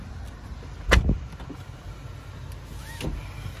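Dodge Avenger engine idling with a steady low hum, heard from inside the cabin; it is misfiring, with the check-engine light flashing. A single sharp thump about a second in.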